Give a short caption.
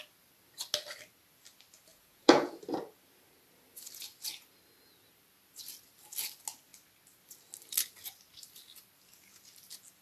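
Green slime being squeezed and pulled by hand out of a clear plastic container, giving scattered sticky crackles and sharp plastic clicks.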